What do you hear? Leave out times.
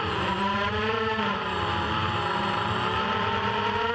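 FPV quadcopter's motors and propellers whining, heard from its onboard camera, the pitch dipping and rising again several times as the throttle changes.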